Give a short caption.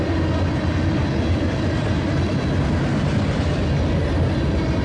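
Train passing steadily, with the continuous noise of its wheels running on the rails.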